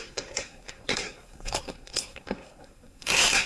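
Ryobi 18V ONE+ cordless drill with a socket backing out 10 mm bolts: a run of irregular sharp clicks and rattles, then a short loud burst of the drill spinning about three seconds in.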